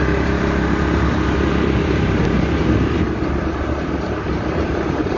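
Motorcycle engine running steadily while riding along, a low even hum with road noise.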